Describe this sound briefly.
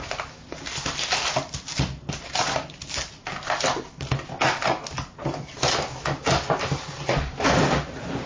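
Foil wrappers of 2014-15 Upper Deck SP Authentic hockey card packs crinkling and rustling, with cardboard box handling, as the packs are taken out of the box and stacked. The crinkles and rustles come irregularly.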